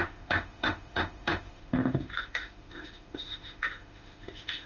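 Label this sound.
hammer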